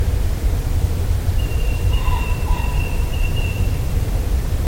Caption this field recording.
Listening for 48 minutes in the forest exactly 10 miles due North of my house, for a friend's project, writing about what I heard as I sat there. The long rhythm of planes passing, the bustle of pheasants, the density of the air on a damp spring day with sunlight in the woods.